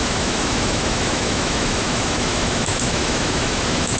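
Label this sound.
computer mouse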